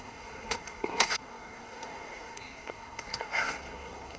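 A steel ladle clinking and scraping against a metal kadhai while curry is scooped out for serving: a few short clanks, the loudest right at the start, and a brief scrape later on.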